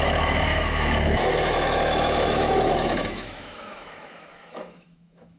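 Reciprocating saw cutting through the rusty sheet steel of an old Datsun truck's cab. It runs steadily, then stops a little after three seconds in and winds down. A faint tap follows near the end.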